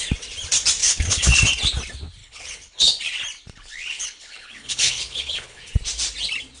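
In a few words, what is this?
budgie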